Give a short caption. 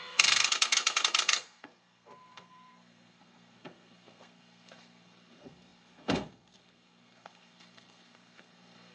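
A truck's starter tried on a failing battery: a warning tone.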